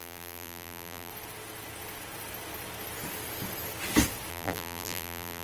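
Homemade coil-and-magnet DC motor, an enamelled copper wire coil spinning fast on its axle in bent-wire supports at about one and a half volts, as a steady noise that grows slightly louder. Two sharp clicks come a little after four seconds in, about half a second apart.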